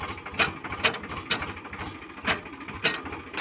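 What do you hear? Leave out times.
Tractor diesel engine idling with a rapid, steady chug, with sharp clanks from the steel implement frame being handled at the three-point hitch.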